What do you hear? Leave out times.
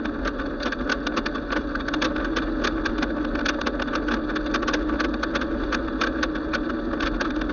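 Bicycle rolling along a paved trail: wind rushing on the microphone with a steady hum and many small rattling clicks.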